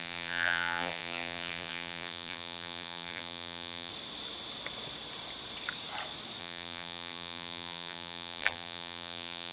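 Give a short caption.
Steady chorus of summer insects, heard as an even high hiss.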